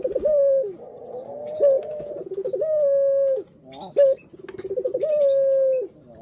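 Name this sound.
dove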